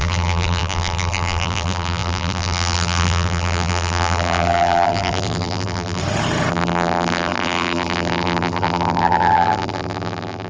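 Engines of two old pickup trucks, a Ford F-100 and a Chevy, running as they drive off, one revving up and back down near the middle. The sound fades away over the last few seconds.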